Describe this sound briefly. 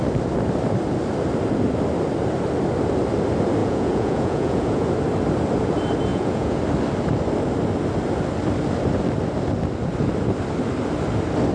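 Heavy wind buffeting the microphone on a motorcycle at speed, over the running of the Hero Xtreme 160R's single-cylinder engine and road noise.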